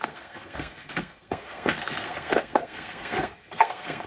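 Nylon military pouches and MOLLE webbing straps being handled and fitted together: irregular rustling and scraping of fabric with a few small clicks.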